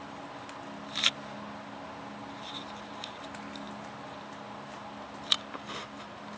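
A few short scuffs and clicks over a steady low room hum, as a kitten plays with a feather toy that is flicked across the carpet: one sharp click about a second in and two more near the end.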